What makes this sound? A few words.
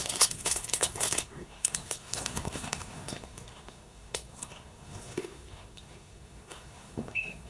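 candy wrapper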